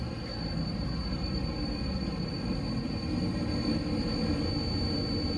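Bryant gas furnace's inducer fan motor running with a steady, high-pitched squeal over a low rumble. The squeal comes from the motor's worn bearing, which the owner thinks dust has got into.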